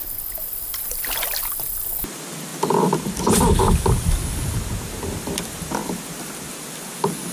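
Kayak on the river: water splashing around the hull and paddle with a few knocks, loudest from about two and a half to four and a half seconds in. The background changes abruptly a little under two and a half seconds in.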